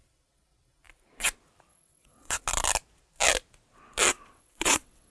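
White athletic tape being pulled off its roll in a series of short, sharp rips, about seven pulls, the first about one and a half seconds in and then roughly every half second to second.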